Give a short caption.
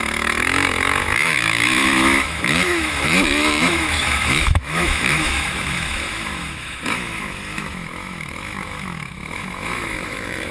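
Motocross bike engine heard from the bike-mounted camera, revving up and down again and again as the rider accelerates and shifts around the dirt track.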